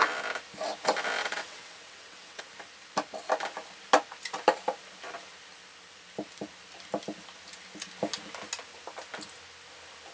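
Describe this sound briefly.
Close handling noise of greasing drain parts: fingers scooping plumber's grease from a small plastic jar and rubbing it over a rubber drain gasket and the brass drain body, giving a run of irregular small clicks, taps and scrapes.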